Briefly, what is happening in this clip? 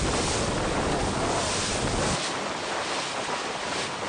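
Wind buffeting the microphone over a steady rush of choppy open-ocean water.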